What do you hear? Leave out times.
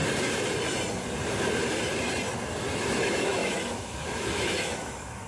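A fast double-decker passenger train rolls past at speed: steel wheels rumbling and clattering on the rails.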